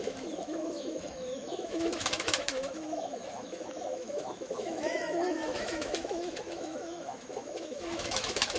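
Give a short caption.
Several excited male domestic pigeons cooing continuously, their overlapping coos rising and falling. Several short rustling bursts cut in.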